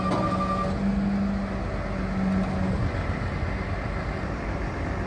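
Bucket truck's hydraulic system whining steadily while the outrigger levers are worked, with one sharp clunk a fraction of a second in. The whine stops about three seconds in, leaving the truck engine running.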